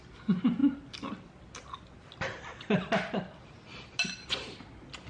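A metal spoon clinking against a bowl while someone eats, with a few sharp ringing clinks in the last second and a half. About half a second in and again around two and a half seconds in come short low mouth or throat sounds from the eater.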